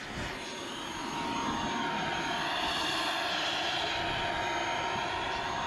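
Model jet turbine engines whining, with a steady high tone and jet rush that swells about one and a half seconds in and then holds.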